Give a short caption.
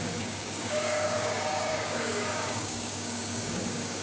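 CNC router on an automatic tool change, its axis drives moving the gantry to the tool rack.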